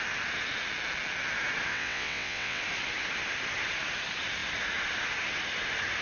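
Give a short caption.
Plastic stretch wrap film being drawn off its roll through a bale wrapper's pre-stretch rollers and wound onto a round bale: a steady hiss.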